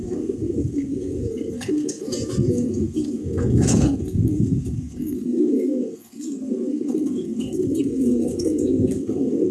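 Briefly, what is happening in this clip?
A flock of domestic fancy pigeons cooing together, many overlapping low calls with no break.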